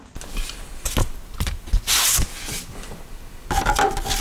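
A 5.25-inch floppy disk being handled and slid into a Teac FD-55GFR drive: light rubbing, scraping and clicks. Near the end the drive latch clicks and a faint steady hum starts.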